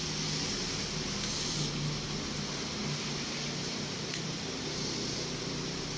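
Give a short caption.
Pruning scissors snipping grapevine shoots.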